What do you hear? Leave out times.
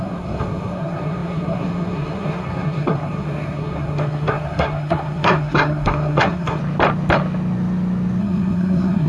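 Stone pestle pounding in a wooden mortar.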